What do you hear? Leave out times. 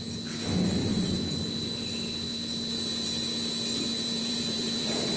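Plastic bottle blow moulding machine running through its cycle: a steady hum with a high whine under it, clunks of the mould and clamp moving, and several short, sharp blasts of compressed air hissing out.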